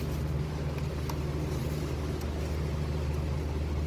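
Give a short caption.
Steady low hum of supermarket dairy-cooler refrigeration, loud and even throughout.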